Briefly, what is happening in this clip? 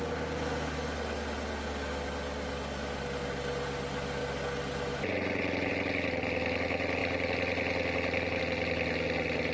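Chevrolet C7 Corvette Z06's supercharged 6.2-litre LT4 V8 running steadily through its quad exhaust just after a cold start.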